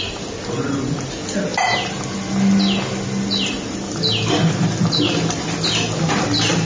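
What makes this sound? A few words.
bird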